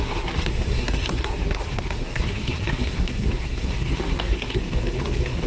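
Riding a trekking bike along a path: a steady rumble of wind on the microphone and tyre noise, with many small sharp clicks and rattles scattered throughout.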